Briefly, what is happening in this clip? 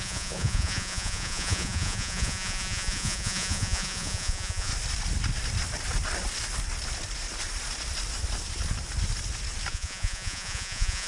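Wind buffeting the microphone in a steady low rumble while cross-country skiing, over a continuous hiss of skis gliding on packed snow.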